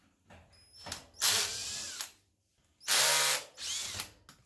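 Cordless drill-driver backing out a casing screw from a portable dishwasher's panel, in two short runs of the motor about a second apart, with light handling clicks between them.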